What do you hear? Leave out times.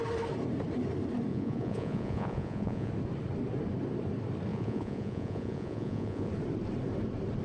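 Metre-gauge electric local train running along the line, a steady rumble of wheels and running gear.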